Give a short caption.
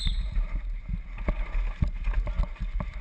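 Helmet-camera sound of a downhill mountain bike ridden fast over a dirt forest trail: wind rushing over the microphone with a constant low rumble, and the bike rattling and knocking over bumps and roots.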